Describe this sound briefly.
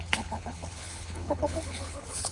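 Hens clucking softly on and off as they forage, with scattered short clicks of scratching and pecking in dry leaves and straw. A steady low hum runs underneath.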